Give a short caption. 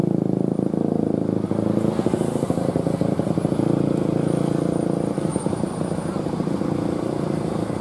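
Engines of slow, crawling road traffic running close by, with a minibus, cars and motorcycles passing, making a loud, steady engine drone.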